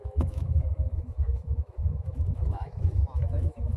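Wind buffeting the microphone of a moving vehicle on a rough road: an uneven, choppy low rumble.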